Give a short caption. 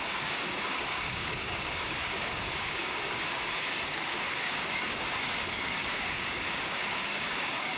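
Autorack freight train of car-carrier wagons passing close by: a loud, steady rush of wheels on rail with clickety-clack and a thin wheel squeal.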